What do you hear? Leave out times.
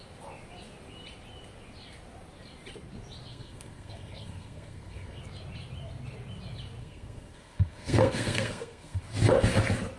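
A kitchen knife chopping through an orange onto a wooden cutting board.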